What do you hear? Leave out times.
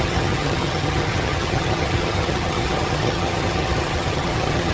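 Room tone: a steady low hum with faint hiss and no distinct sounds.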